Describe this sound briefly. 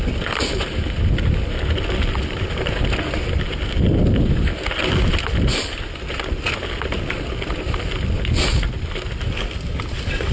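Mountain bike riding down a rocky, loose-gravel singletrack, heard from a helmet-mounted camera: a steady low rumble of tyres and wind on the microphone, with scattered sharp clicks and knocks as the bike rattles over stones.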